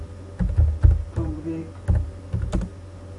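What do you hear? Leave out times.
Typing on a computer keyboard: irregular runs of keystrokes with short pauses between them, each keypress a sharp click with a dull thud underneath.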